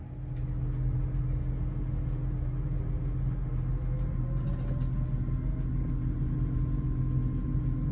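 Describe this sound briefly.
GWR Hitachi Intercity Express Train heard from inside the carriage as it pulls away and accelerates.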